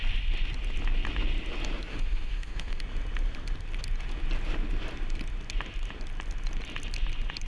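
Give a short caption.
Snow-sports edges scraping and hissing over packed snow while sliding downhill, with wind buffeting an action camera's microphone as a steady low rumble.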